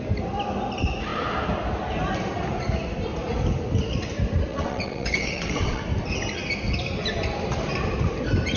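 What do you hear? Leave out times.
Busy indoor badminton hall: frequent short, sharp knocks from rackets hitting shuttlecocks and from players' footwork on the courts of several games, with people's voices in the background.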